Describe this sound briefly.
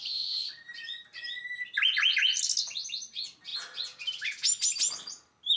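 Common nightingale singing.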